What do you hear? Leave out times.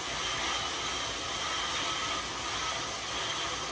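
Cervelo road bike spinning hard on InsideRide rollers: a steady whir of tyres on the roller drums together with the chain and drivetrain, held at an even level through a hard zone-five effort.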